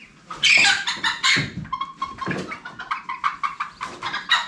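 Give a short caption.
Chickens clucking and squawking in quick runs of short calls inside a wire crate.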